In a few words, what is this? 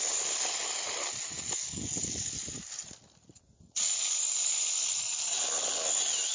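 chainsaw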